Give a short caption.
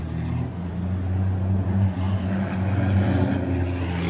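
Racing trucks' diesel engines running hard on the circuit, their drone swelling and easing as the trucks come down the straight.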